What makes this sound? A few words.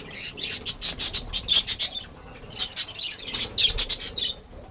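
budgerigar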